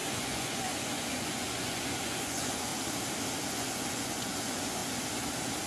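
Steady, unbroken rush of falling and flowing water from a waterfall and its rocky stream.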